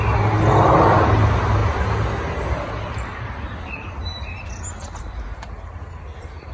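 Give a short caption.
Electric power tailgate of a Mercedes C-Class estate opening.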